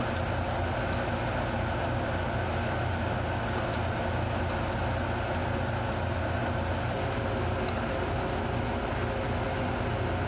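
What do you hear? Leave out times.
Abplanalp through-feed surface grinder running steadily while dry grinding laminated steel E-cores fed through on its conveyor belt: a dense, unbroken mechanical drone with several steady hum tones that stays at one level throughout.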